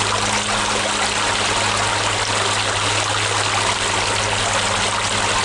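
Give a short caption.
Shallow garden stream flowing over rocks and a small cascade: a steady rush and trickle of running water, with a steady low hum underneath.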